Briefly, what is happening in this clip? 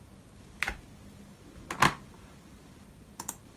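Pencil scratching faintly on sketchbook paper as short strokes are drawn.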